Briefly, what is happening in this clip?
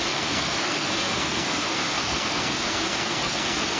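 Steady rushing noise with a low hum underneath, even in level throughout, with no distinct events.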